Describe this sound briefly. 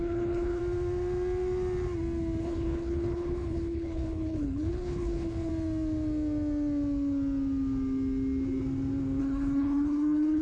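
Sport motorcycle engine at high revs, heard from on board at speed.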